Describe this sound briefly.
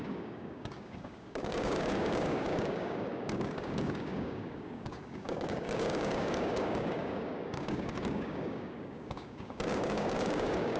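Fireworks display: a dense, continuous barrage of bangs and crackling.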